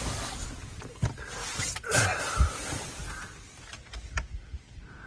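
Handling noise from a camera being moved about inside a van: fabric rustling with scattered clicks and several soft low knocks.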